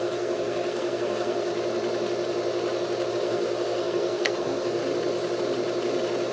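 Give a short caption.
Steady mechanical hum of a motor running at a constant pitch, unchanging throughout.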